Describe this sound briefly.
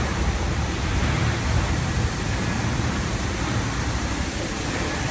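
Automatic carpet washing machine running: a steady motor and pump hum under a continuous wet rushing noise as its rotating brushes scrub a rug under water jets.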